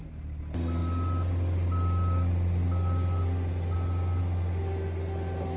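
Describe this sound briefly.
Caterpillar 232B skid steer's diesel engine running with a steady low hum.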